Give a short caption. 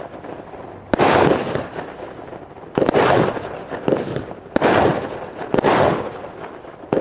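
Consumer fireworks from Vulcan's Soul Crushers assortment firing.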